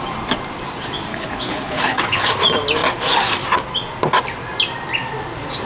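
Kitchen knife knocking on a plastic cutting board as raw chicken breast is sliced, a few sharp taps, the clearest at the start and around three and a half seconds in. Birds chirp in the background, several short high chirps.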